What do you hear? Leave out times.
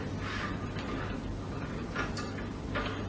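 Short scrapes and clicks from the jointed arm and drum applicator of a pulsed shortwave diathermy unit being adjusted into position over a steady low hum.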